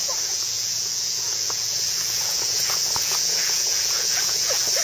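Summer cicadas in the surrounding trees making a steady, high-pitched drone.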